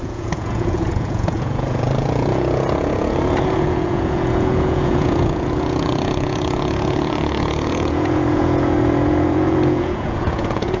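Beta Alp trail motorcycle engine running steadily at low revs on a slow ride, easing off briefly near the end.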